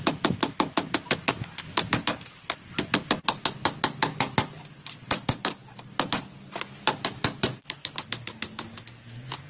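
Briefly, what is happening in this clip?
Hand hammer striking red-hot steel on an anvil.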